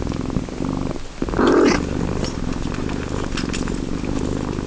Średniak, Szczawnica, Poland - (180) Kittens attack recorder
Recording of kittens left with a recorder.